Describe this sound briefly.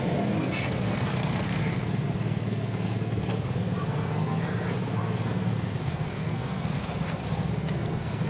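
Street traffic of motor scooters and motorcycles passing close by, a steady engine noise, mixed with the chatter of a crowd of people.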